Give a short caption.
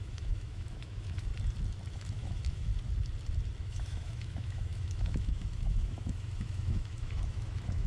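Bacon slices sizzling in hot oil in a small stainless pan on a portable butane stove, with steady crackling and popping of the fat. A low rumble runs underneath.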